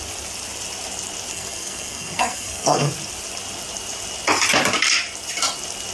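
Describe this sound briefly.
Vegetables and green masala paste sizzling gently in a pressure cooker pot.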